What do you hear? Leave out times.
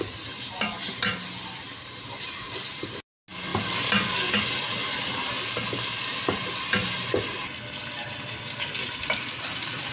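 Lamb, onions and spices frying in oil in a pot, a steady sizzle with the clicks and scrapes of a wooden spoon stirring against the pot.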